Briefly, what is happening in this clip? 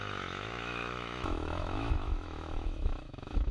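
Honda Tornado trail bike, bored out to 293 cc, running its single-cylinder four-stroke engine on a rough dirt trail.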